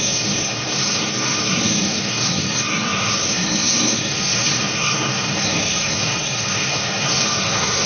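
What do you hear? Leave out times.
Combine harvester at work threshing barley.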